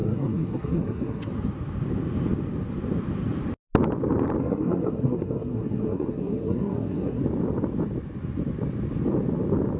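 Wind buffeting the microphone over the steady rush of breaking surf. The sound drops out to silence for an instant about three and a half seconds in.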